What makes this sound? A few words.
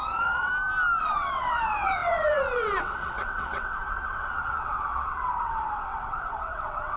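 siren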